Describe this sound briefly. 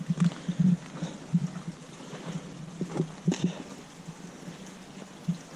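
Water from a partly frozen waterfall falling and splashing into its pool, a steady rush of water. Scattered short knocks run through it.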